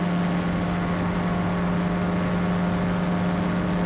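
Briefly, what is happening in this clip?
Powered parachute's engine and propeller running at a steady speed in flight, holding one pitch throughout.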